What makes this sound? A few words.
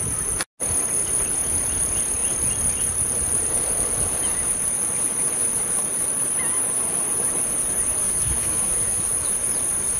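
insects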